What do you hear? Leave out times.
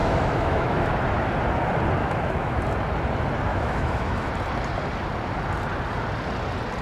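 Four-engined Airbus A380 on short final, a steady jet rumble fading as the airliner moves away over the runway toward touchdown.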